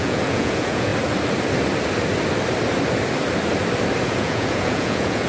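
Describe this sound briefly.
River whitewater rapids rushing steadily over rocks.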